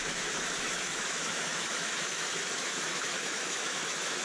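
Small mountain stream pouring over mossy rocks in a steady rush of water, with a water bottle being filled under the falling flow.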